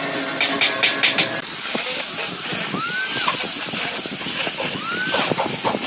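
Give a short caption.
Handheld angle grinder with a sanding disc sanding the wooden slats of a cradle panel: a motor whine that dips and rises in pitch.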